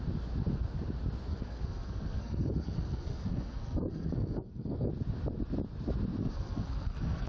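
Wind buffeting the microphone in irregular low gusts over a steady hiss of road traffic.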